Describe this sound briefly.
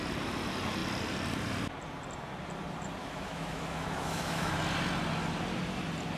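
Boeing 787-9 Dreamliner's GE GEnx engines running at taxi power as the airliner rolls slowly along: a steady low hum with a faint whine, rising and falling in slow swells of jet hiss.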